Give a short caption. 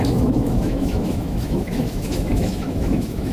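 Thunder.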